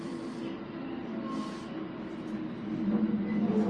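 JR East E217 series electric train running, heard inside the cab at the coupled end: continuous rumble and rail noise with a steady hum. It grows louder about three seconds in.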